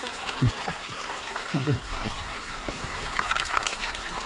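Shallow river water running and trickling steadily.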